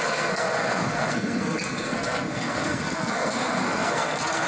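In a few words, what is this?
tractor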